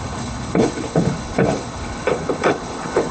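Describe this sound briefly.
Handling noise from a small-block Chevy distributor being reassembled.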